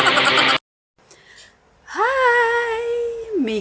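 A man's voice cuts off abruptly under a second in, followed by a second of dead silence. A woman's voice then holds one long, steady note and drops lower in pitch at the end.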